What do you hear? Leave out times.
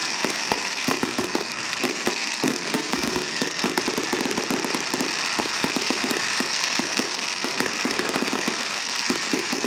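Fireworks display finale: a dense, unbroken barrage of rapid bangs and crackling from many shells and crackling stars going off together.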